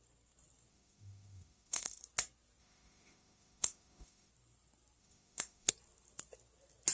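Tealight candle flame sputtering: about seven faint, sharp crackles and pops spread out over a few seconds, with near silence between them.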